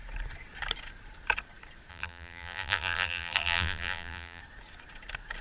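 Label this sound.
fishing tackle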